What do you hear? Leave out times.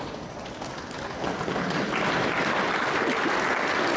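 Audience applauding.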